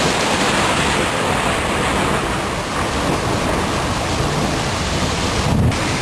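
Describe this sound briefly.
Thunder rumbling and cracking with steady rain. The sound changes abruptly several times, jumping from one storm recording to the next.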